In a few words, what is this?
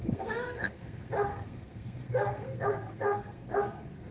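animal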